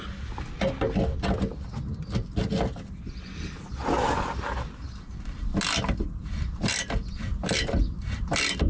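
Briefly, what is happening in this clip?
Hand socket ratchet working a seized exhaust bolt.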